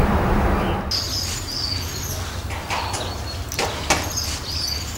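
Outdoor ambience with short, high chirping calls scattered over a steady low rumble, after a louder sound fades out in the first second.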